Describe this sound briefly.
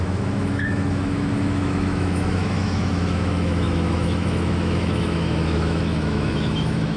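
Heavy diesel engines running steadily.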